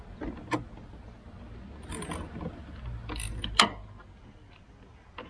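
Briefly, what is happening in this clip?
A spanner clicking and clinking on a battery terminal nut as the negative battery lead is reconnected and tightened. The light metal clicks come irregularly.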